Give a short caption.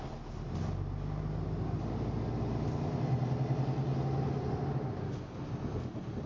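MCW Metro-Scania single-deck bus under way, its Scania engine and running gear heard from inside the saloon.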